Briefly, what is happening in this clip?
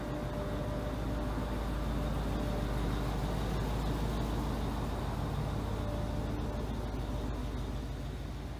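Trenitalia regional multiple-unit train running past along the platform, a steady mechanical hum with a few held tones under rumbling noise.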